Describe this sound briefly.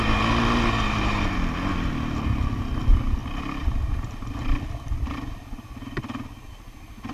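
Dirt bike engine running under load on rough sandy ground.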